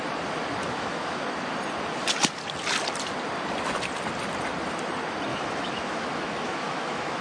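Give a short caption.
Steady rush of river water running over rocky shoals and riffles.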